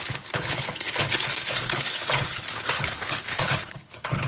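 Rustling and light clinking from kitchen handling, with many small knocks, as brown sugar is added by hand to a bowl of ketchup-and-vinegar sauce.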